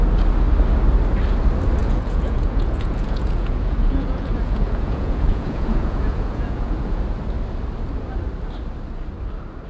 hilden, sbahnstation, richrather strasse
atmosphäre an der haltestelle, wartende menschen, bedien eines fahrkartenautomatens, hintergrundsrauschen des verkehrs
soundmap nrw:
topographic field recordings, social ambiences